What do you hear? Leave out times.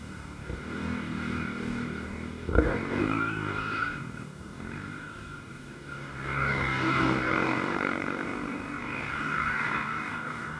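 Motocross dirt bike engines passing close by.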